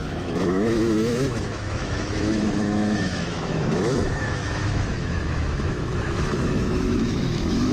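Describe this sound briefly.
Yamaha YZ250 250 cc two-stroke dirt bike engine heard from on board while riding, revving up and down over and over as the throttle opens and closes and the rider shifts. There are short drops in the engine note between pulls.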